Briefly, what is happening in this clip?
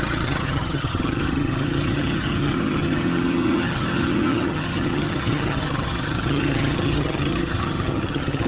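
Dirt bike engine running while riding a trail, its pitch rising and falling again and again as the throttle is opened and closed.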